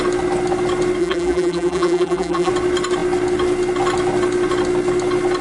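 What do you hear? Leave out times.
A roughly 100-year-old metal lathe starts up and runs with a steady hum.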